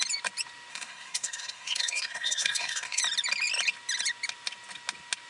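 Chef's knife slicing and dicing a red onion on a cutting board: sharp knocks of the blade on the board, with squeaky crunching as the blade goes through the onion's layers, densest and quickest in the middle.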